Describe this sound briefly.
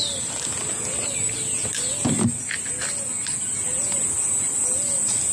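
Birds calling in woodland.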